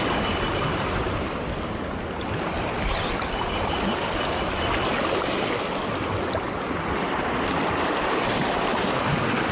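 Small waves washing and splashing against the rocks of a jetty, swelling louder for a couple of seconds near the end.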